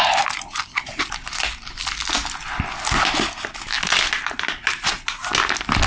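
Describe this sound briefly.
Close-miked eating: a person biting and chewing crunchy food.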